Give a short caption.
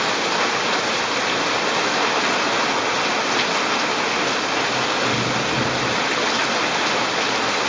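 Heavy rain pouring steadily onto garden plants and a water-covered concrete path: a dense, even hiss.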